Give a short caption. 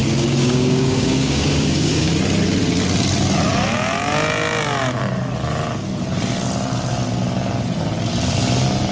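Engines of several battered demolition-derby minivans and vans racing around a dirt figure-8 track, revving up and down as they accelerate and back off.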